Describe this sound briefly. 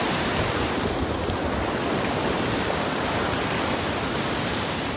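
Ocean surf washing onto a sandy beach, a steady noise with a low rumble of wind on the microphone.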